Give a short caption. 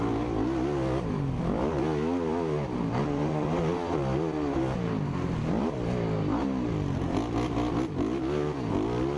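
Race quad's engine heard up close from a camera mounted on the machine, revving hard and easing off over and over as the rider works the throttle and shifts during a motocross race.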